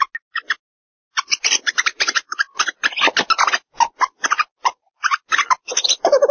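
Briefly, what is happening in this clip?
Meerkat giving rapid, sharp clicking calls in irregular runs.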